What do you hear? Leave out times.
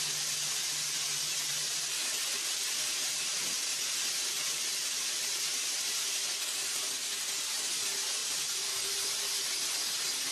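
Steady hiss of a compressed-air paint spray gun.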